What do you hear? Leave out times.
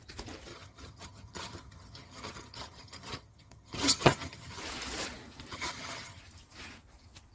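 Close handling noises of a bonsai lemon tree being wired by hand: leaves rustling and small clicks and scrapes of wire.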